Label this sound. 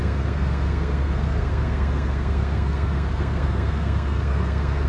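background noise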